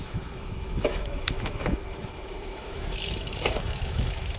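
Gravel bike rolling over a concrete path, with wind rumbling on a handlebar-mounted camera's microphone and the bike rattling and knocking over bumps. About three seconds in, a fast, high ticking starts: the freehub clicking as the rider coasts.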